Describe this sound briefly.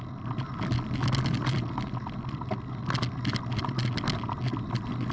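Mountain bike ridden over a rough dirt singletrack, picked up by a camera riding along: a steady low rumble under constant small knocks and rattles from the bumpy trail.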